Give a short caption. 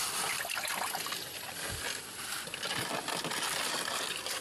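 Shallow stream water trickling and sloshing as hands dig through wet mud and stones, feeling under rocks for crabs, with a few sharp clicks from stones knocking.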